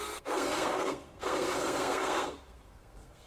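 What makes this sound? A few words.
power drill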